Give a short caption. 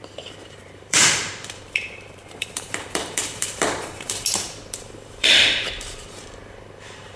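Steel axe head and its wooden sheath knocking and clicking together as the sheath is handled and taken off the blade.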